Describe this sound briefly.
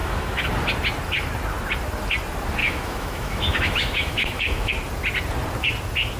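Wild birds chirping in woodland.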